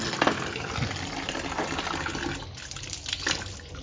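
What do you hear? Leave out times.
Water gushing in a strong stream from the outlet valve of a homemade PVC-pipe sediment filter, splashing onto wet concrete.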